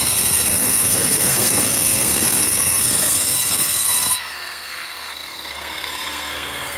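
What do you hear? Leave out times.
Large angle grinder with a cutting disc slicing through a stone kerb, a loud steady grinding whine with a hissing edge.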